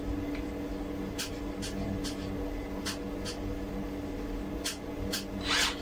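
Metal floating-shelf bracket being handled and positioned against a concrete wall: scattered light clicks and taps, then a louder scrape near the end. A faint steady hum runs underneath.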